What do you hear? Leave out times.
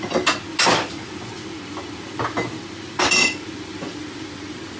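Crockery and cutlery clattering in a kitchen.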